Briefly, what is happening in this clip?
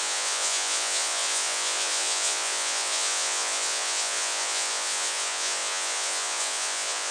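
Mild rain falling steadily on a roof and the ground: an even hiss of many small drops that neither builds nor lets up.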